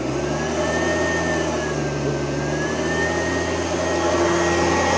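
Oreck Edge upright vacuum cleaner switched on and running, its motor spinning up over the first second and then holding a steady high whine that wavers slightly in pitch.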